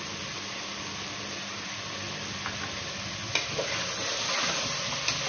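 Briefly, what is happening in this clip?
Goat trotters with onion and tomato sizzling steadily as they fry in a pressure cooker pan.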